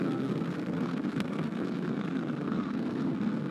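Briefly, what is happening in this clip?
Space Launch System rocket lifting off, its four RS-25 core-stage engines and two solid rocket boosters firing together: a steady, deep rocket exhaust noise.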